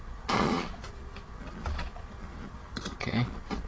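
Computer keyboard and mouse clicks while editing at a Mac, with one short rushing burst of noise about half a second in and a cluster of clicks around three seconds in.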